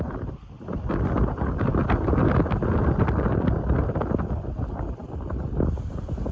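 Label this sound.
wind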